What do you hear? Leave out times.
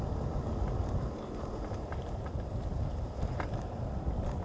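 Wind rumbling on the microphone of a Hiboy S2 Pro electric scooter in motion, swelling and easing in gusts, with road noise underneath.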